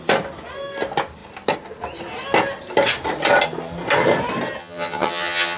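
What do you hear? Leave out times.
Hand tools and metal motorbike parts clinking and knocking, many sharp taps, as the bike is worked on and taken apart.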